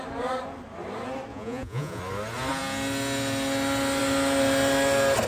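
Snowmobile engine under throttle. Its pitch wavers for the first couple of seconds, then climbs and holds steady at high revs for about three seconds before falling off near the end as the throttle is released.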